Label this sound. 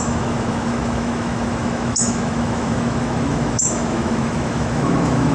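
hummingbird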